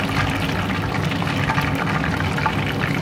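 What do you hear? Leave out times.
Hot oil sizzling in a small pan as a bread-wrapped ice cream ball deep-fries.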